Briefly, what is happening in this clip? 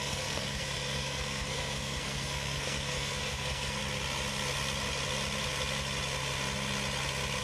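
Vintage tractor engine running steadily under load as it slowly drags a pulling sled, a low, even note that holds without revving.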